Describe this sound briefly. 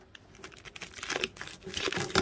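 Clear plastic protective film and tape being peeled off a new microwave's door, crinkling and tearing in irregular bursts.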